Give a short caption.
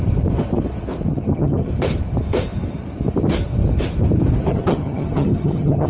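Bangladesh Railway intercity passenger train running at speed: a steady rumble of the coaches with the clatter of wheels over rail joints, sharp clicks coming at uneven intervals.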